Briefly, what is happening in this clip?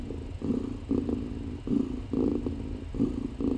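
Mother cat purring as she nurses her newborn kittens: a deep rumble close to the microphone, swelling and fading in a steady run of pulses.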